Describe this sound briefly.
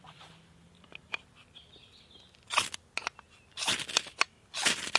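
Ferro rod scraped hard with a knife blade to throw sparks onto birch-bark tinder: a few faint ticks.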